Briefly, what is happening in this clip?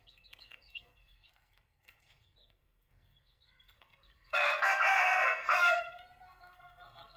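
Young chicks peeping in short, high chirps throughout.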